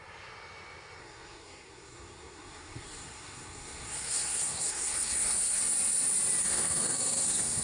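Jet engines of a twin-engine narrow-body airliner on landing approach, passing low overhead. The noise and a high fan whine build over the first half, are loudest for a couple of seconds near the end, then fade. The whine drops in pitch as the plane goes past.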